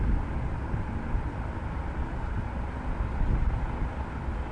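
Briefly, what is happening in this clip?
Steady background noise with a low rumble, unchanging throughout and with no distinct events.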